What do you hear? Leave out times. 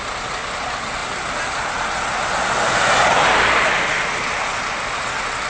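A road vehicle passing by.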